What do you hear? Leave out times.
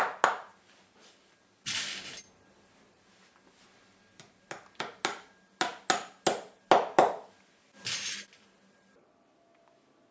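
A cobbler's hammer tapping tacks into a leather sole on a shoe last.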